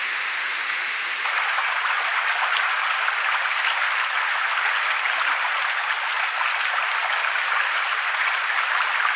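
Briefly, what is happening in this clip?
Trail-camera ambience: a steady hiss that changes abruptly at each cut between clips.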